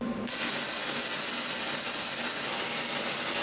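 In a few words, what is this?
welder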